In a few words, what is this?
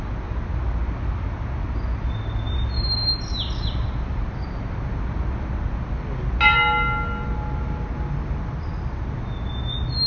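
bell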